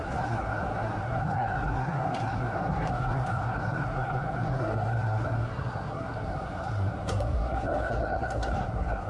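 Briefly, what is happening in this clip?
Tram running along its track, heard from inside: a steady whine over the rumble of wheels on the rails, with scattered light clicks.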